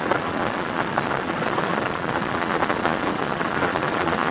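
Heavy rain falling steadily, a dense hiss made of countless small drop impacts.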